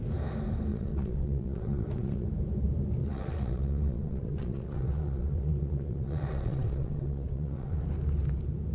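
Slow, deep human breathing, one breath about every three seconds, over a steady low rumble.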